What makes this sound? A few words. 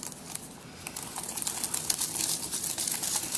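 paper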